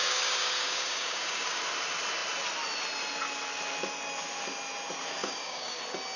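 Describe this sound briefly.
Small angle grinder running steadily with a sanding disc against a steel knife blade.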